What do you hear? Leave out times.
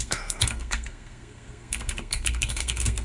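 Typing on a computer keyboard in about five short bursts of keystrokes with pauses between.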